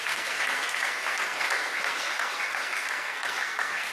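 An audience clapping steadily, thinning slightly near the end.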